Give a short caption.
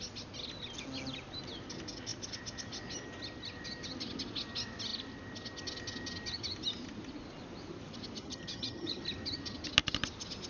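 Several small birds singing outdoors, with series of quick high chirps and rapid trills overlapping throughout.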